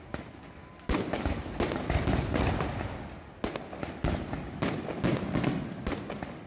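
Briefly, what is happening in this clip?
Aerial fireworks going off in rapid succession.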